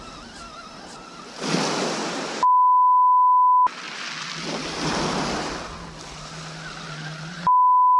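Censor bleep, a steady high beep that blanks out swearing twice: once about two and a half seconds in for just over a second, and again near the end. Between the bleeps, small waves wash onto a shingle beach.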